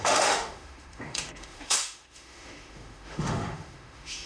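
Knocks and handling noise from a small tubeless tiller tire being worked onto its rim to seat the bead, with one sharp snap about one and a half seconds in and a faint hiss of air near the end.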